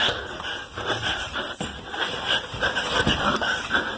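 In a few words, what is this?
panting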